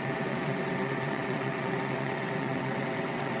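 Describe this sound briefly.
Fire engine hydraulic platform running: a steady mechanical hum of the truck's engine and hydraulic pump powering the boom, with several held tones.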